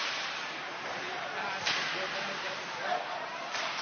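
Sharp cracks of ice hockey play in an echoing rink, from stick, puck and boards: one at the start trailing off in a brief hiss, then two more, about two seconds apart. Faint crowd voices underneath.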